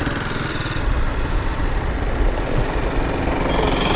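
BMW motorcycle engine picking up sharply under throttle as the bike moves off, then running steadily with a rapid, even low pulsing.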